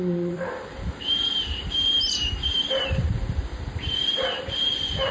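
Fledgling Oriental magpie-robin giving thin, high, whistled begging calls: six drawn-out notes, each dipping slightly at the end, in two runs of three.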